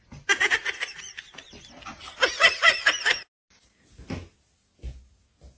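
High-pitched laughter in two choppy runs of giggles, followed by a few soft knocks.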